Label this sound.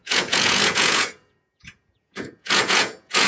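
impact driver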